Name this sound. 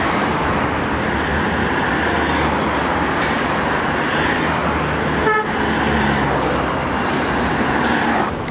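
car horn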